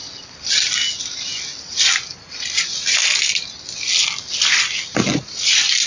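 Leaves rustling and crunching in about six short crackling bursts, the loudest about three seconds in, with one duller knock near the end.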